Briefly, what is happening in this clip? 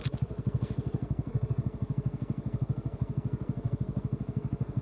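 Honda CB150R's single-cylinder four-stroke engine idling with a steady, fast, even beat.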